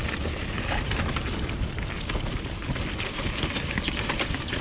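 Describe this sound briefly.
Mountain bike riding down a dirt flow trail: steady tyre and wind noise with frequent rattles and clicks as the bike goes over bumps and roots.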